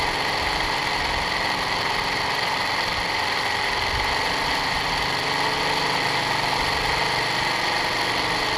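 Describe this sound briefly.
Simulated sound of a Detroit Diesel 3-71 two-stroke diesel idling, played by a Lego engine model.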